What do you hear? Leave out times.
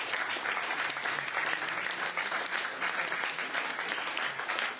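Audience applause.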